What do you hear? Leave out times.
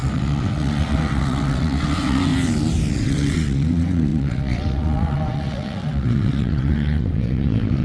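Motocross dirt bike engines running on the track, revving up and down with the pitch rising and falling repeatedly.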